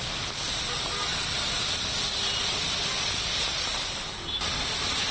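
Road traffic moving through heavy rain on wet roads: a steady wash of tyre and engine noise.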